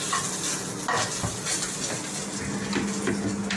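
Chicken strips frying in a pan, a faint steady sizzle, with a few light clicks of a utensil against the pan.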